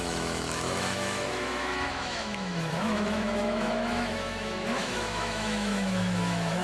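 Race car engine at full throttle, its pitch climbing through the gears with a sharp dip at a gear change about two and a half seconds in, then falling off near the end as the driver lifts.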